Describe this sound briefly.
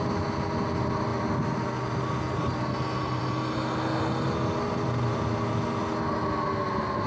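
Sur-Ron X electric dirt bike under way: the whine of its motor and chain drive rises and falls in pitch with speed, over wind and tyre noise.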